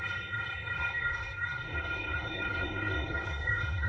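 Horn of the approaching Amtrak P42 locomotive, heard from a distance as a brief soft chord about two seconds in. Under it are a steady high ringing and a low rumble.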